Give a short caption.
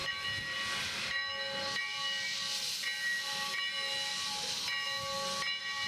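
Steam locomotive sound dubbed from a full-size engine: a quieter stretch.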